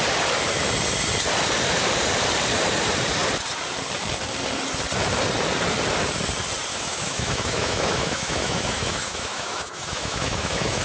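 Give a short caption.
Waterjet cutting machine jet cutting through a plate: a loud, steady hiss with a few brief dips.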